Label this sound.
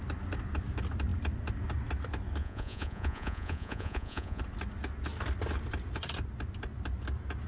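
HVAC actuator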